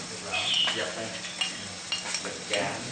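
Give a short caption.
Fish braising and sizzling in a cooking pot while a utensil stirs and clinks against it, with many short sharp clicks.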